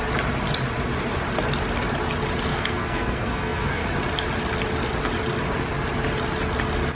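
Steady drone of a car engine from outside, with a faint held tone, that drops away about seven seconds in. Small wet chewing clicks sit over it.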